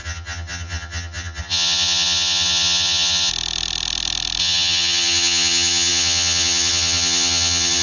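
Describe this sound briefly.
Froment-type electromagnetic model engine running, its contacts making a rapid, even clicking.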